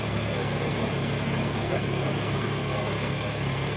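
An engine idling steadily, with an even low hum and no change in speed.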